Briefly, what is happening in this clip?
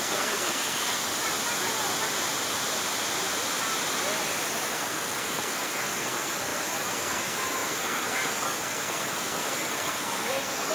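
Steady rushing of a waterfall, an even noise that holds at one level throughout, with faint voices of people scattered over it.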